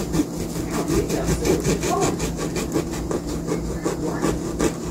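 Serrated bread knife sawing through a loaf of Italian bread with quick, repeated back-and-forth strokes.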